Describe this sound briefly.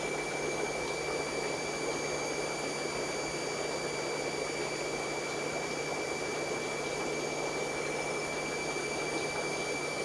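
Aquarium air pump and filter running: a steady hum and hiss with a constant high-pitched whine over it.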